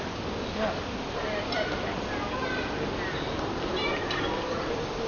Serralves, Serralves Foundation-Porto, garden ambient
Serralves Foundation garden, porto, people talking, walking, birds, kids
Oporto, Portugal, 13 June 2011